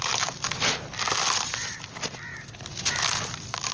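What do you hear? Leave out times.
Hands crumbling and squeezing dry, gritty grey dirt. Lumps break with irregular crunches, and powder and grit trickle through the fingers in between.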